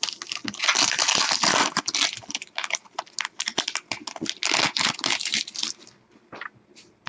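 Foil wrapper of a hockey trading-card pack being torn open and crinkled, in two crackling bouts about half a second in and about four and a half seconds in, with lighter clicks and rustles of the cards being handled in between and after.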